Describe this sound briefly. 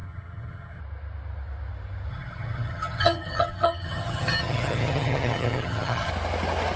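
MBTA train approaching and passing close by.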